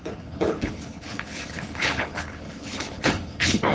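Paper rustling and crackling as a folded printed letter is handled and pressed flat, in a run of short crackles, the loudest about two seconds in and twice more near the end.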